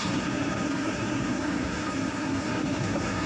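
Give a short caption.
Reversing alarm beeping in a steady repeating pattern over a running diesel engine.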